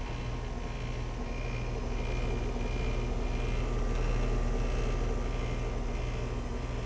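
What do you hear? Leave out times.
Lennox XP15-024 heat pump outdoor unit running: a steady low hum of the compressor and condenser fan.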